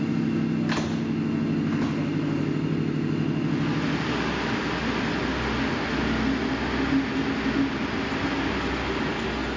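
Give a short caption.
NSW Xplorer diesel multiple unit's engines running with a steady hum at the platform.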